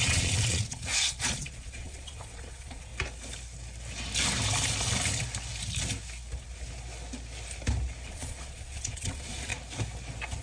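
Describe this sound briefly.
Soaked, sudsy bath sponges squeezed by rubber-gloved hands.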